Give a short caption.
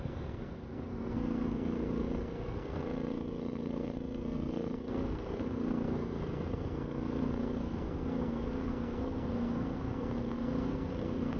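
Honda Africa Twin motorcycle engine running steadily at cruising speed, with wind noise on the on-board microphone.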